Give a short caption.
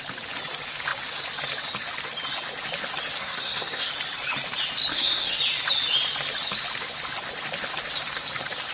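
Night ambience of crickets: a steady, high-pitched trill that fades in gently.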